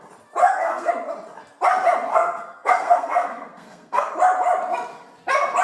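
A small dog barking at cats on a television screen: five sharp barks at an even pace, about one every second and a bit.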